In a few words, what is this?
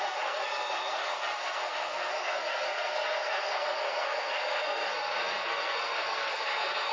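model train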